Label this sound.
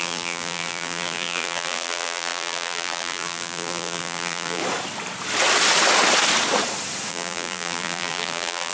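waves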